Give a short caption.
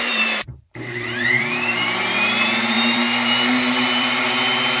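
Plunge router with a wing (slot) cutter bit starting and spinning up to a steady high whine while cutting the side slots for T-track in a plywood table.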